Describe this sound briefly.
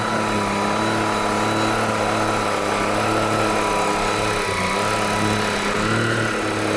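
Greenote GSC50 cordless stick vacuum cleaner running over carpet.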